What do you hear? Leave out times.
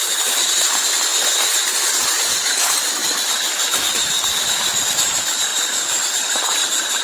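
Edenhouse 'Ralph' coal-fired live steam model locomotive running on garden track, its steam hissing steadily with a high whistling tone.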